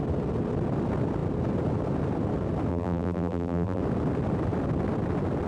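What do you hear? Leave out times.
Outboard boat engines running steadily at speed: the Mercury-powered SST 140 race boat alongside, mixed with wind on the microphone and water rushing past.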